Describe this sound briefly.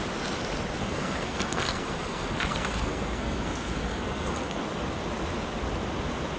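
Creek water rushing steadily.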